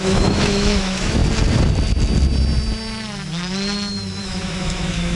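Quadcopter's electric motors and propellers whirring, heard from the camera mounted on the craft; a little past halfway the pitch dips and rises again as the motor speeds change during a turn.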